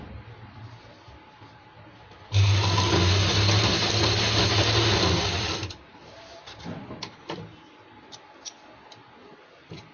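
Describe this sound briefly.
Straight-stitch sewing machine running at speed as it sews a piping strip onto a sleeve edge, in two bursts of stitching.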